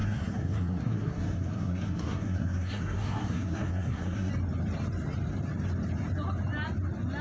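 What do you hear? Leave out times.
Steady low engine and road rumble heard from inside a moving bus.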